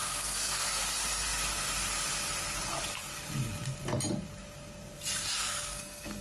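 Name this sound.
pouring water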